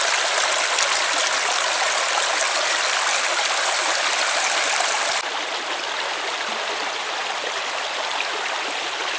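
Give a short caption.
Shallow stream running over stones.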